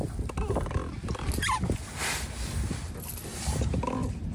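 Handling noise as a catfish is unhooked with plastic fish-gripping pliers: scattered clicks and rustles, with a short rising squeak about one and a half seconds in.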